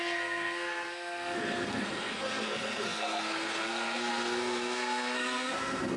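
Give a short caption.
Radio-controlled model biplane's 15 cc O.S. engine running in flight: its pitch climbs as the throttle opens, holds steady.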